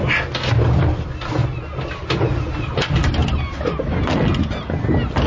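Small boat's motor running at idle with a low steady hum, under a string of knocks and clunks on the boat's hull and fittings.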